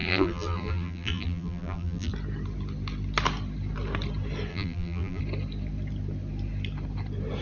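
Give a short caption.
Close-miked chewing and biting of roast chicken dipped in yogurt sauce.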